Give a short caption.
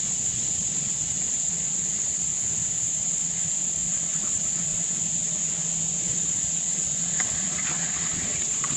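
Steady, high-pitched drone of insects calling without pause, with a few faint short low notes now and then.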